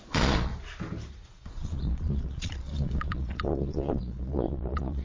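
A door bangs shut once, loudly, about half a second in. A steady low rumble follows, with a few light clicks.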